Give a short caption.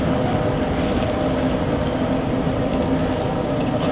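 Batter-coated green chillies bubbling and sizzling as they deep-fry in a large kadai of hot oil, a steady frying noise over a low hum.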